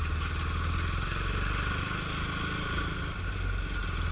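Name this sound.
motorcycle engine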